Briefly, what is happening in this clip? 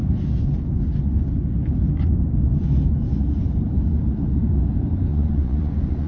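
Steady low rumble of a moving car: road and engine noise heard from the car as it drives along.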